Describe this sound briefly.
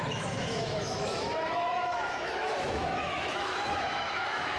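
Basketball game sound in a gymnasium: a basketball dribbled on the hardwood court, with crowd and player voices throughout.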